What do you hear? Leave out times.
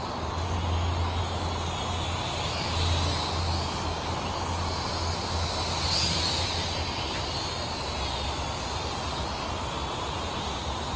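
Motors and propellers of a small Syma toy quadcopter whining in flight, swelling and fading over and over as it moves about and the throttle changes.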